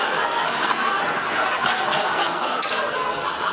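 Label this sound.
audience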